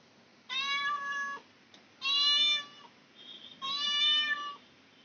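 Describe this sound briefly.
Domestic cat meowing over and over.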